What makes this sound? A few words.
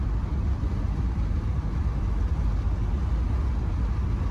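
dog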